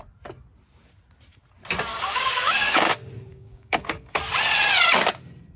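Cordless impact driver running in two bursts of about a second each, driving in the 5/16 bolts that hold the recoil starter on a Briggs & Stratton mower engine.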